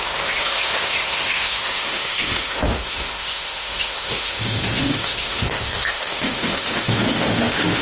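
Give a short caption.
Sliced red onion, garlic and ginger sizzling in hot oil in a large metal kadai, a steady frying hiss. A couple of sharp metal clinks of utensils against the pan.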